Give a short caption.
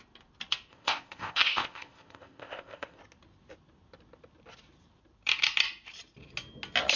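Perforated steel sheet from a box grater clinking and clattering as it is handled.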